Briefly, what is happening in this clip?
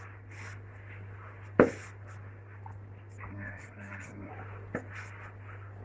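Hands rubbing and squeezing flour, oil and water together into a dough in a plastic bowl: soft, faint scraping and rustling.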